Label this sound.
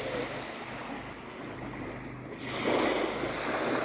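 ocean waves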